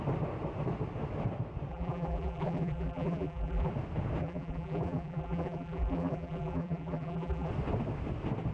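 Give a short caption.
Passenger train running on the track: a steady, loud low rumble with wheels clattering over rail joints.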